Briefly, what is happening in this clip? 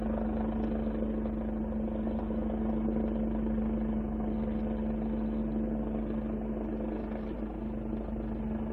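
Helicopter landing.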